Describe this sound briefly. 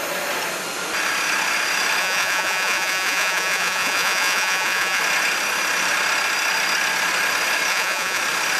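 Hwacheon horizontal CNC turning center cutting an aluminium 6061 part under coolant spray: radial drilling with a live tool.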